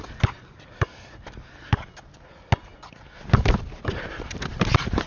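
Basketball being dribbled on an outdoor hard court: single sharp bounces about once a second, then a louder, quicker run of knocks about three seconds in as the players jostle under the basket.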